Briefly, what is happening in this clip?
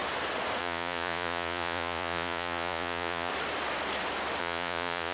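Rushing water of a fast, rocky trout-stream riffle: a steady, unbroken rush.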